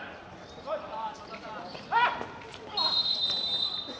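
Football players shouting on the pitch, with a loud call a little after two seconds. About three seconds in, a referee's whistle blows one steady, high blast about a second long, stopping play as a player goes down.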